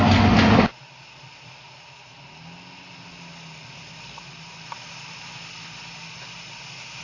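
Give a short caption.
Suzuki Grand Vitara 4x4 at a shallow river ford: a steady loud rushing noise.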